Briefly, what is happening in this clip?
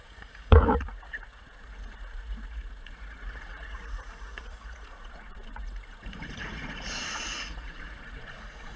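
Scuba diver breathing through a regulator underwater.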